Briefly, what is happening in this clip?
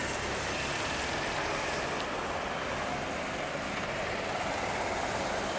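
Go-kart engines running as Sodi RT8 karts lap a wet track, their pitch rising and falling as they pass and accelerate out of the corners.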